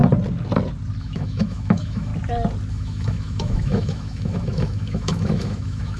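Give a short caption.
Knife chopping meat on a wooden cutting board.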